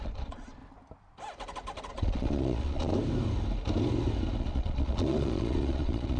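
2017 Aprilia Tuono V4 1100 Factory's V4 engine being started: the starter cranks, then the engine catches about two seconds in and settles into a steady idle with a few brief rises in pitch.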